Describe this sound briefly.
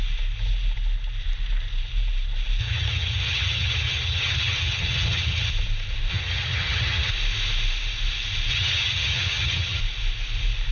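BMW 320 race car driving hard on a snow-covered track: engine, tyre and snow noise under a loud, steady rumble of wind buffeting the camera's microphone on the outside of the car.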